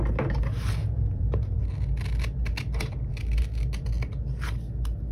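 Scissors cutting a paper sticker: a run of short, sharp snips.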